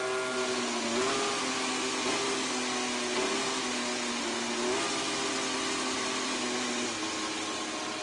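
Mercedes W14 Formula 1 car's turbocharged V6 hybrid power unit running on its first fire-up, held at a steady high idle with four short throttle blips that briefly raise the pitch in the first five seconds, then running steadier.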